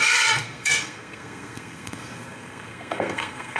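Steel slotted spoon scraping and clinking against a steel kadai as it is stirred through ghee, with a sharp clink about half a second in and a few light taps near the end.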